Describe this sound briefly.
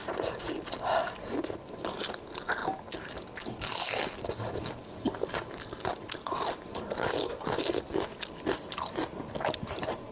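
Close-miked eating sounds: a person biting into and chewing pieces of red-sauced food, with a steady run of irregular short clicks and smacks.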